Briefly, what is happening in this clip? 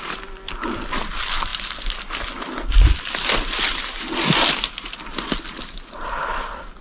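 Dry forest litter rustling and crunching irregularly.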